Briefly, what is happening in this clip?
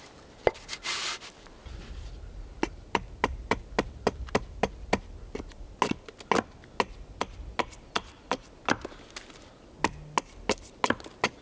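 Hatchet chopping on wood.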